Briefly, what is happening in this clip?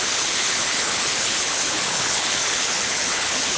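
Short-handle electric cutting grinder with an abrasive cut-off disc cutting steadily: a loud, even rushing hiss.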